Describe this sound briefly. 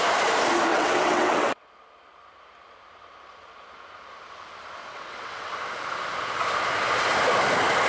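Kintetsu electric commuter train passing close by at speed.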